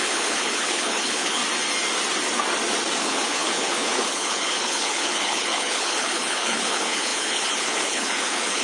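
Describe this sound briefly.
Industrial band saw cutting lengthwise through a log, with the mill's feed rollers running: a steady, loud, hissing saw noise with a few light knocks.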